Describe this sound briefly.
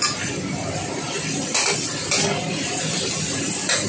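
Metal wok spatula scraping and clinking against a stainless steel wok while stir-frying carrot strips, over a steady sizzle. The sharp clinks come irregularly, often several close together.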